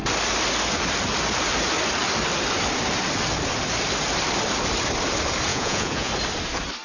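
Muddy river water rushing and splashing against the side of a car as it fords a fast-flowing river, heard close to the water: a steady rush with no pitch.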